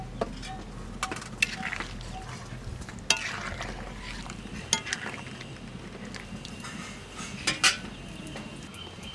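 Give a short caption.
A steel ladle stirring a simmering vegetable curry in an aluminium wok, with sharp clinks and knocks each time it strikes the side of the pan.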